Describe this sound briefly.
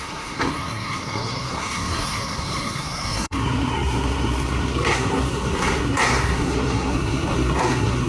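Engine of a truck-mounted borewell drilling rig running steadily.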